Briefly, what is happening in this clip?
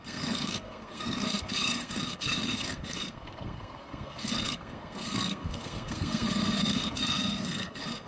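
A turning chisel cutting a long wooden spindle as it spins on a wood lathe: a rasping, scraping hiss of steel on wood.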